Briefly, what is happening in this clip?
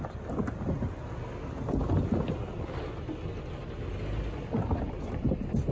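Toyota Sequoia's off-road tyres crunching and popping over loose rocks and gravel as it crawls past, under a low engine rumble.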